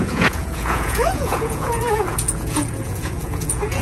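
Dog whining excitedly, a short wavering whine about a second in, with scattered clicks of claws on the ramp as it comes down.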